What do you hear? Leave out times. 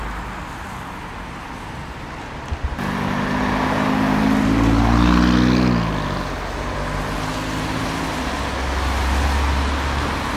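Sports car engines accelerating away one after another, each exhaust note rising in pitch.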